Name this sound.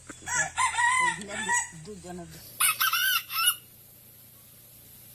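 rooster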